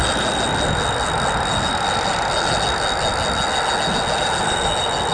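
Spinning reel's drag running continuously with a steady high whine as line is pulled off by a large animal: a manatee caught on the line. Wind rumbles on the microphone throughout.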